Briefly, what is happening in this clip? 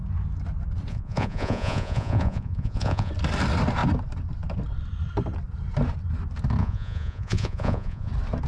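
A knife slitting packing tape on a cardboard box, with irregular scrapes and knocks as the box is handled.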